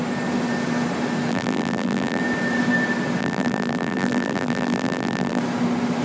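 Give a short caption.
Steady hum of running machinery: a constant low tone with a fainter high whine above it, unchanging throughout.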